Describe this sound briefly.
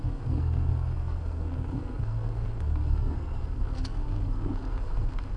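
Car driving in rain: a steady low engine and road rumble, with a few faint short ticks.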